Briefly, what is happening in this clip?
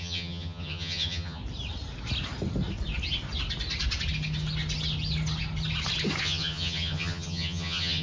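Small birds chirping and twittering continuously in a dense chorus.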